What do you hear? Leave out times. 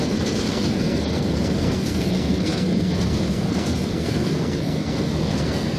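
Mercedes-Benz OF-1724 BlueTec 5 bus's front-mounted diesel engine running steadily while the bus drives along, heard from inside the cabin as a low, even hum mixed with road noise.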